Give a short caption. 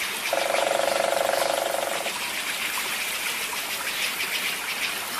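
Rainforest ambience of calling frogs.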